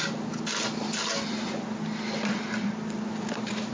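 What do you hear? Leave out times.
Irregular small clicks and taps of hands handling ceramic wall tiles and the plastic clips and caps of a tile-leveling system.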